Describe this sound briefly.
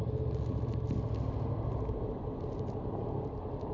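Yamaha XSR700's parallel-twin engine running at low speed in slow traffic.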